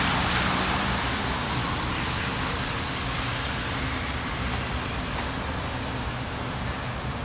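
Steady low engine rumble of vehicles, with the hiss of tyres on wet pavement fading away over the first second.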